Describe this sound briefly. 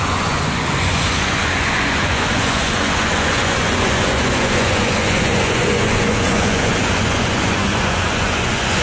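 Steady motorway traffic noise with a large coach passing close by.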